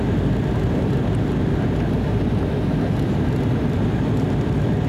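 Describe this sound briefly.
Steady cabin noise of an Embraer E190 descending on approach, heard from a seat beside the wing: the GE CF34-10E turbofan and rushing airflow make an even, deep rumble with no changes.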